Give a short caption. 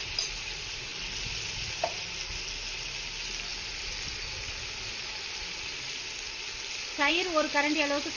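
Chopped tomatoes and onions frying in oil in an aluminium pot.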